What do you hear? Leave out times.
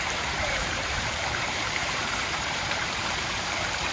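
Water running steadily down a stepped granite cascade water feature, an even splashing flow.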